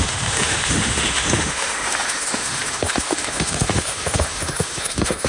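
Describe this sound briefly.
Electric bike's tyres rolling over a loose gravel track.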